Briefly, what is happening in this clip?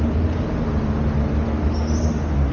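Street traffic: motor vehicle engines running in a steady low rumble.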